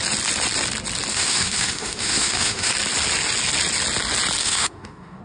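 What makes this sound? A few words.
plastic bag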